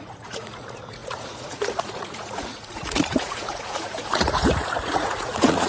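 A hooked largemouth bass splashing at the water's surface as it is reeled in close, in irregular bursts that begin about halfway through.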